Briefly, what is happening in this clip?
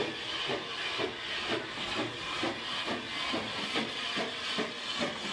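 Small tank steam locomotive working slowly along a platform: steady rhythmic chuffing from its exhaust, with hissing steam.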